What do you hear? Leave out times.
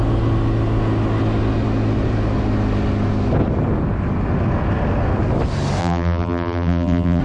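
Honda Navi's small single-cylinder four-stroke engine running at a steady cruising speed, heard from the rider's seat.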